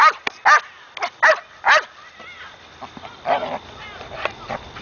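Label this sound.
dog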